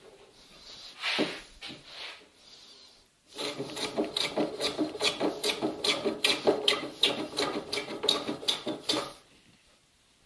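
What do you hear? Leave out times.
A few wooden knocks and clunks as the leg and plane are handled.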